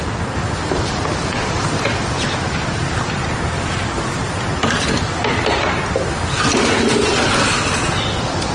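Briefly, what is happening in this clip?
Light knocks and clicks of a man moving about a room and handling things.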